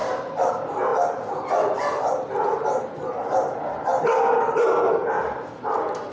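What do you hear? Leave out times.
Dogs barking repeatedly in a shelter kennel, with some yips, the barks dense and overlapping and loudest in several surges.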